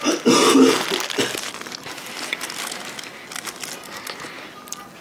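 McDonald's paper wrappers and packaging crinkling and rustling as they are handled, loudest about half a second in, then small crackles and clicks.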